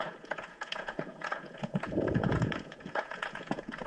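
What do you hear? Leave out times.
Underwater crackle of dense, irregular clicks, typical of snapping shrimp on a rocky reef.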